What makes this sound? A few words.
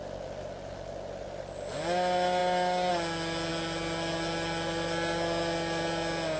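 electric motor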